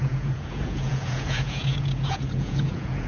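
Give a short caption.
Small boat's outboard motor idling with a steady low hum, over wind and water noise.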